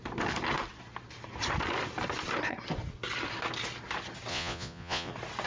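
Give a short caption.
A paper envelope and plastic-bagged craft supplies being handled: rustling and crinkling of paper and plastic, with scattered knocks as the items are set down on a table.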